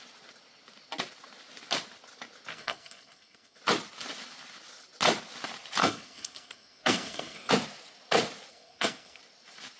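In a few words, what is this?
chopping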